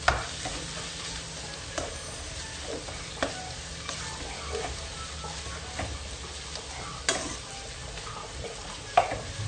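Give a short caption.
Chicken, onion and tomato filling sizzling in a frying pan while a wooden spatula stirs it, with frequent scrapes and taps of the spatula against the pan.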